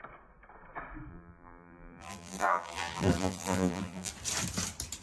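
Shih Tzus begging: short whimpers and yips mixed with sharp clicks and scrabbling of claws on a wooden floor and cabinet fronts. It is faint for the first two seconds, then louder and busier from about two seconds in.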